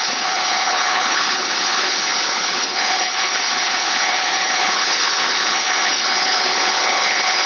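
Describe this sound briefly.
Router spindle on a servo-driven CNC router running steadily.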